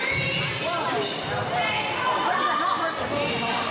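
Volleyball rally in a gymnasium: the ball struck sharply a few times, with many players' and spectators' voices calling and shouting over one another in the echoing hall.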